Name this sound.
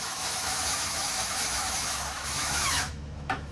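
electric screwdriver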